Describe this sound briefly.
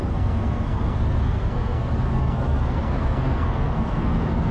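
Car driving on a road.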